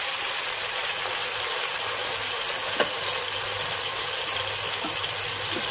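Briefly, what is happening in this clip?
Marinated pork steaks sizzling steadily as they fry in hot oil in a pan, with a couple of faint pops.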